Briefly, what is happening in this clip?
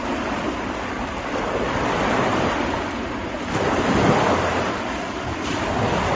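Ocean surf: waves washing in continuously.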